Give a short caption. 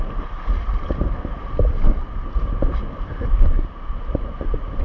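Wind buffeting the microphone in irregular gusts, over the steady rush of the Virgin River's flowing water.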